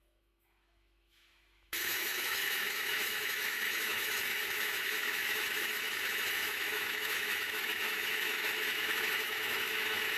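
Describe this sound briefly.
Electric mixer grinder with a steel jar grinding peanuts.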